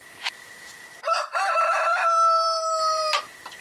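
A rooster crows once, starting about a second in: a broken, choppy opening, then a long held note that cuts off sharply.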